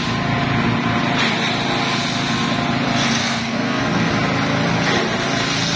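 Engine-driven forage grass chopper running steadily, its small engine humming while the blades cut grass stalks fed into it. The chopping noise swells briefly a few times as bundles go in.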